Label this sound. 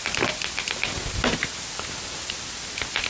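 clicks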